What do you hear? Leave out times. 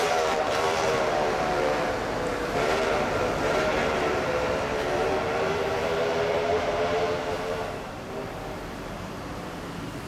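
1970 Kawasaki 650-W1SA's parallel-twin engine running, with its pitch rising and falling repeatedly as it is revved.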